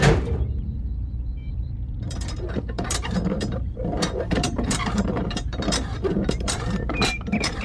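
Quick, irregular mechanical clicking and clinking of small hard parts, a dense run of sharp clicks starting about two seconds in after a short duller stretch.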